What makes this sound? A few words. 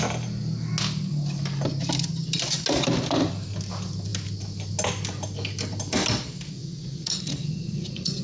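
soldering tools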